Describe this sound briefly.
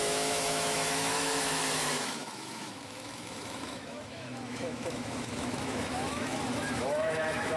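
2WD Chevy pulling truck's engine running hard under load on a pull.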